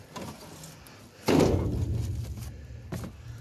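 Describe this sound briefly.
Junk being moved about inside a metal dumpster: scattered knocks and clatter.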